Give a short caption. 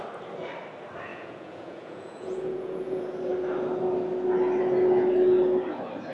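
CNC wheel diamond-cutting lathe running, taking a light 0.1 mm pass on an alloy wheel.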